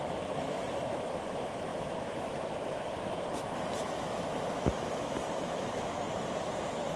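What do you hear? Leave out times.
River water rushing over shallow rapids in a steady, even roar.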